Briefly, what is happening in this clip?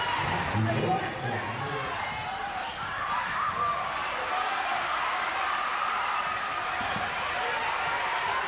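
Basketball game sounds: a ball bouncing on a hardwood gym floor and sneakers squeaking, with crowd voices throughout.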